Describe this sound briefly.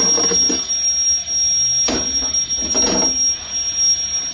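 Irregular light clicks, taps and rustles of flatbreads being handled and turned on a metal cooking tray over a wood fire, under a steady high-pitched whine.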